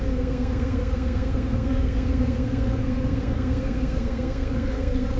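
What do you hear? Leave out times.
A swarm of honey bees (Apis mellifera) hanging in a cluster on a branch, giving a steady, dense buzzing hum.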